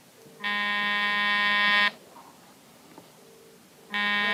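Samsung smartphone ringing for an incoming call: a steady, buzzy ringtone sounds for about a second and a half, stops for two seconds, then starts again near the end.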